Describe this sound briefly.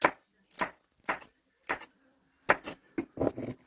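Chef's knife slicing green chili peppers on a plastic cutting board.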